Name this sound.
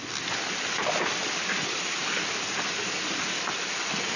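creek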